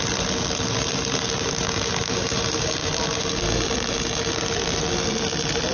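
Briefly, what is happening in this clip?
Wire-fed MIG/MAG welding arc of an EWM automatic pipe welder crackling and hissing steadily as it lays a bead round a steel pipe, with a faint steady hum underneath.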